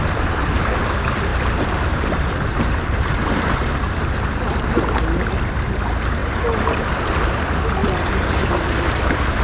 afternoon sea, Novigrad, Croatia - eavesdropping: under straw hat
as lazy cat would do - under a straw hat, listening to the sea voices